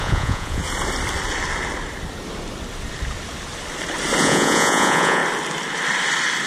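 Small waves of a calm sea lapping and washing on the shore, with one louder wash about four and a half seconds in.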